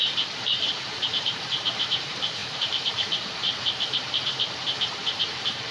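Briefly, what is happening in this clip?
Chorus of frogs calling in rapid, short, high-pitched pulses, going on without a break.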